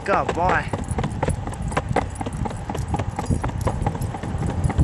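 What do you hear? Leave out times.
Longboard wheels rolling on pavement, clacking in a fast, even series over sidewalk joints for most of the ride, over a steady rolling rumble.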